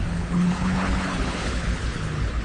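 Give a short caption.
Road traffic on a slushy city street: a loud, steady engine rumble from vehicles close by at a crossing.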